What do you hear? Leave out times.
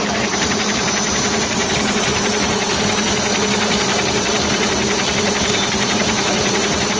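Small film slitting machine running steadily while it slits and rewinds film: a constant hum with a hiss over it.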